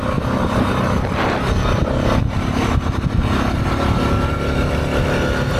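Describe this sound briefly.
ATV engine running steadily under way, with a constant rush of wind and road noise.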